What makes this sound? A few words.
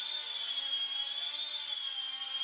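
RC helicopter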